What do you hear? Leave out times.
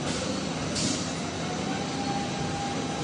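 Automatic facial tissue packing machine running.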